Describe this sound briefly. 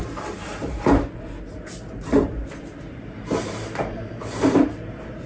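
Wooden knocks and thumps from the top of a folding wooden table as it is swivelled, unfolded and pressed down.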